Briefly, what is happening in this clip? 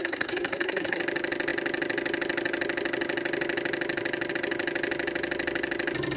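Homemade two-syringe Stirling engine running fast, around 750 rpm: a steady, rapid mechanical whirr from its glass-syringe pistons, connecting rods and flywheel, whose tone shifts a few times.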